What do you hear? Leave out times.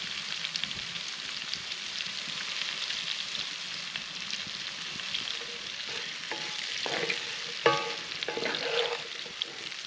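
Diced potatoes sizzling steadily in a cast-iron skillet over a campfire.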